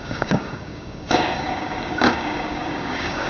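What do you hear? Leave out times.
Fidget spinner whirring on a wooden tabletop.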